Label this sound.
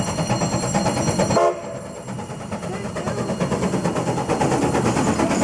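steam train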